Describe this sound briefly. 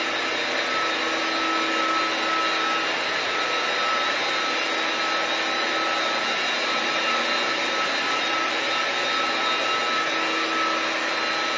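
Large electric motor driving a pump-station water pump, running loud and steady: an even whirring noise with a constant low hum and a higher whine.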